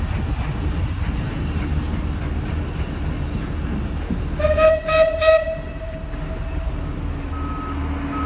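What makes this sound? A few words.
steam locomotive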